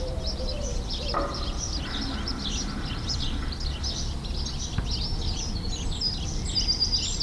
Unnamed Road, Malton, UK - down to the doctors ...
down to the doctors ... to get a prescription ... on the m'bike ... xlr sass on garage roof to zoom h5 ... always wanted to do this ... real time for there and back ...
16 June 2022